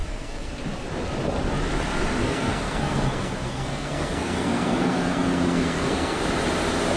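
Diesel engine of a Mercedes-Benz Arocs 8x8 dump truck running under load as it drives over a gravel track, with a low rumble. Its note grows stronger and higher about halfway through.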